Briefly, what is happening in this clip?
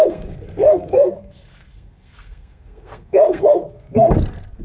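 A dog barking in repeated bouts of two to five quick barks, with light scraping and tapping between them.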